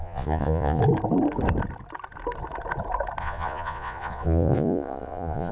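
Underwater sound picked up by a camera held below the sea surface: low gurgling and sloshing of moving water, with many sharp clicks and crackles throughout.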